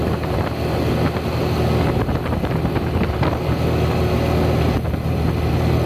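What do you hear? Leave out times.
Small ATV's engine pulling away.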